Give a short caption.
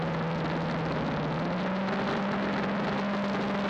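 Snowblower engine running under load while cutting into a deep snowdrift, with a steady rush of snow through the auger and chute.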